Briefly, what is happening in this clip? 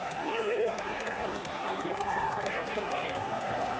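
Large football stadium crowd: a loud, continuous hubbub of thousands of voices, with individual shouts rising out of it, while a goal is checked and ruled out for offside.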